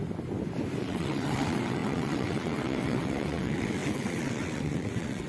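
Black Sea surf breaking and washing up over a pebble beach, a steady rushing wash of water, with wind buffeting the microphone.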